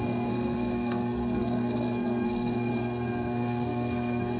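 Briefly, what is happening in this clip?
Electric potter's wheel running.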